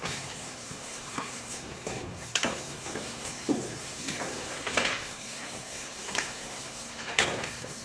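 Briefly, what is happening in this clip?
Chalkboard eraser sponge rubbing across a chalkboard in repeated wiping strokes, clearing chalk writing.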